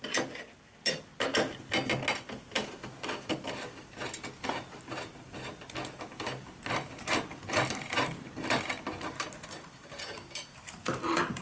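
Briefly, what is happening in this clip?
Hand screwdriver backing screws out of the sheet-metal inverter board cover of an LCD TV, in runs of rapid clicking with short pauses between screws.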